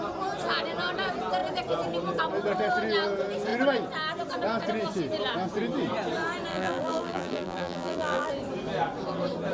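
Speech only: a woman talking to reporters, with other voices chattering around her.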